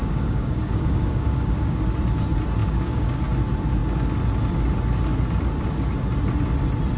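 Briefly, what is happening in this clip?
Airbus A220-300 airliner heard inside the cabin during takeoff: its Pratt & Whitney geared turbofan engines are at takeoff power, giving a loud, steady low rumble with a steady whine.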